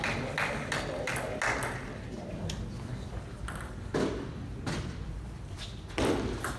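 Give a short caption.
Table tennis ball clicking on paddle and table.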